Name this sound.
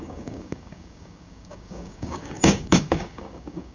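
drill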